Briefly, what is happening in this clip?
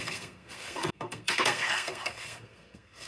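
Stainless-steel trays scraping and clattering as they are handled and slid into the shelf rack of a home freeze dryer, in several short bouts.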